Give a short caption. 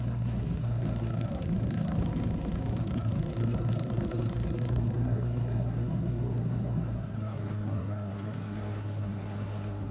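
Outboard motor running steadily under a folding boat under way, with water rushing along the hull.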